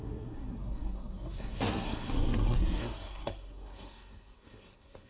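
Steady low road and engine rumble from inside a moving car. About two seconds in, a car crashes into parked cars ahead: a loud swell of noise with a few sharp knocks, which then dies away.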